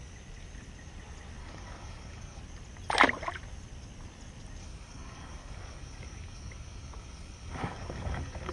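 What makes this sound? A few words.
fish splash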